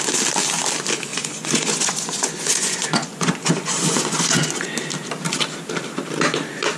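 Paper and cardboard packaging being handled: a sheet of thin paper crinkles, then small cardboard boxes slide and rub together. A few sharp taps come near the end as a small box is closed.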